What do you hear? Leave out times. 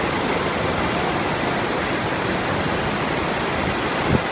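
River rapids rushing steadily, a continuous whitewater hiss spread evenly across low and high pitches.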